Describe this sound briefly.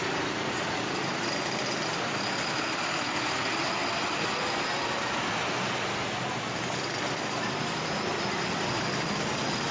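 Road traffic.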